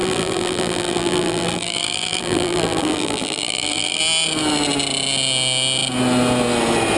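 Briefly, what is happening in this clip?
IAME Reedster KF1 two-stroke kart engine at full racing pace, its pitch climbing steadily through the straights and falling sharply several times as the throttle is lifted for the corners.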